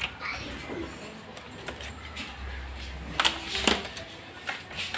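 Light clicks and knocks of an analog multimeter in its cardboard box being handled and lifted off an open amplifier chassis, the clearest two about three and a half and four seconds in, over a low hum that comes and goes.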